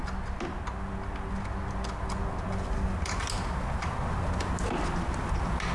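Small plastic clicks and taps as a ribbon cable connector is handled and fitted into the back of a car stereo's display mount, with a sharper click about four and a half seconds in.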